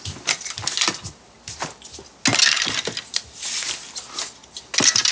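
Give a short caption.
Clothes and small belongings being handled and packed into a suitcase.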